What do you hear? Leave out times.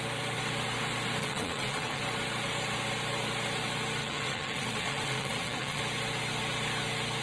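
Cuisinart food processor running steadily, its motor humming and its blade churning a wet mix of garlic, onion, peppers and olives into sofrito.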